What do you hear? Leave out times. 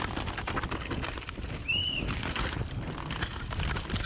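Downhill mountain bike ridden fast over a dirt trail: a steady rush of wind on the microphone mixed with the constant rattle and clatter of the bike over the rough ground, with a few short high squeaks along the way.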